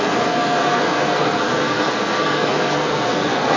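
Four-strand wire rod rolling mill running: a steady machine din from the roll stands, with faint steady whines in it.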